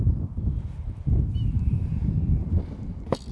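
Wind buffeting the microphone outdoors, a steady low rumble, with a single faint click about three and a half seconds in.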